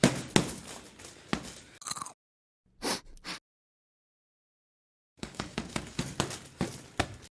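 A cat's claws and paws scratching and tapping at cardboard flaps and walls: three bursts of rapid scratchy clicks, two of about two seconds and a short one in the middle, with dead silence between.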